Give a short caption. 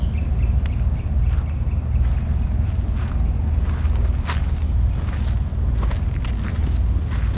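Footsteps of a person walking along a garden path, irregular steps over a steady low rumble.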